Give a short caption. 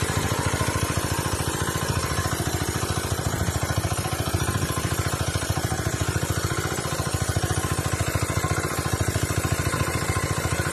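Walk-behind rotovator's small engine running steadily under load while its rotary tines churn through the soil.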